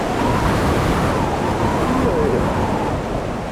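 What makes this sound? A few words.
wind noise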